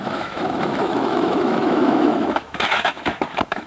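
Skateboard wheels rolling on rough asphalt with a steady rumble. Near the end comes a quick run of clacks and knocks as the rider comes off and the board clatters on the road.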